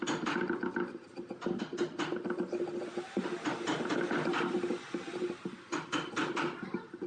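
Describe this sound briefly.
Hand saw cutting through a round tree-branch log in quick back-and-forth strokes.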